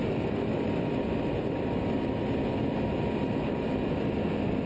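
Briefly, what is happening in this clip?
Can-Am Renegade 800R ATV's Rotax V-twin engine running steadily under way at speed, mixed with wind rushing over the microphone.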